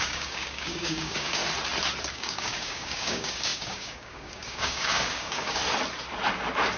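Irregular rustling and scuffing of a plastic bag and gloved hands working fungicide granules into potting soil in a large plastic pot, with one sharp knock just after the start.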